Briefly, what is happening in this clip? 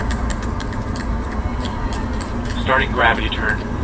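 Falcon 9 first stage, its nine Merlin 1C engines at full thrust during the climb after liftoff: a steady low rumble that slowly grows louder.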